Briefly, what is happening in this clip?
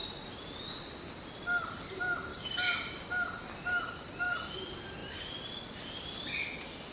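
Insects keep up a steady high-pitched drone while birds call.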